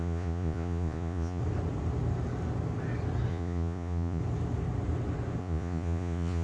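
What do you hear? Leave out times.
Steady low room hum, with a few faint short clicks here and there.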